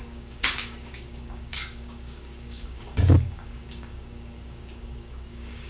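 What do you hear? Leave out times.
Close-miked eating sounds: chewing, with scattered clicks of a fork against a small plastic container.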